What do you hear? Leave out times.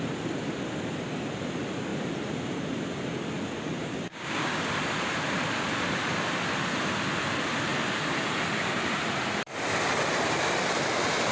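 Steady rush of a fast-flowing river running over rocks.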